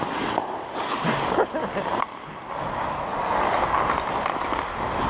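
Hockey skate blades carving and scraping on rink ice in a steady hiss, with a few sharp knocks and a short shout about a second in.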